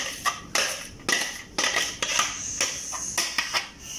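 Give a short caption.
Metal spoon clinking and tapping against glass and ceramic dishes while cream is spread and scooped.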